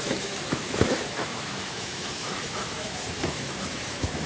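Sausage sizzling steadily as it browns in a hot skillet, with a few faint light taps over it.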